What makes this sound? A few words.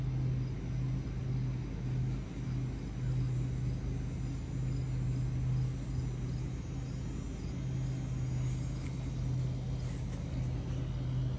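motor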